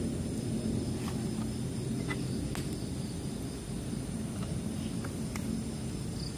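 Campfire embers crackling, a handful of sharp pops with the loudest about two and a half seconds in, over a low steady rumble and faint night insects chirping.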